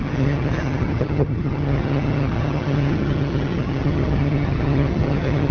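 BMW S1000R's inline-four engine running steadily at low speed, heard from the rider's seat inside a rock tunnel.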